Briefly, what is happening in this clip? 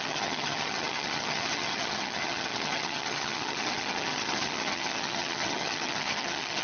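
Steady, loud, dense noise of a torchlit street procession marching past, a blend of crowd and street hubbub with no clear rhythm.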